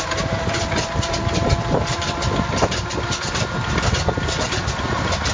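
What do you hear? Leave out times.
Pratt & Whitney R-985 Wasp Junior nine-cylinder radial aircraft engine being cranked on a cold start, with a steady whine under irregular pops and bangs as cylinders fire unevenly and it tries to catch.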